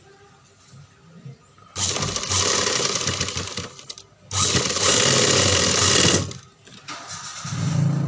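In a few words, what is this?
sewing machine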